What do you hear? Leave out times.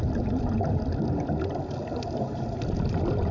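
Scuba diver breathing through a regulator underwater: a steady low rush of water.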